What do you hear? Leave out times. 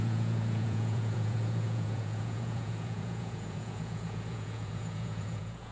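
Mahindra YUVO 575 DI tractor's four-cylinder diesel engine running steadily under load as the tractor works a flooded paddy field.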